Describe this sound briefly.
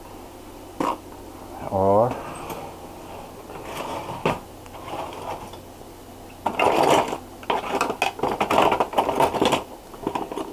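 Kitchen utensils clattering and knocking as a utensil drawer is rummaged through.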